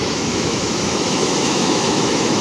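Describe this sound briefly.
Ocean surf breaking and washing up a sandy beach, a steady rush that swells and eases as each wave comes in.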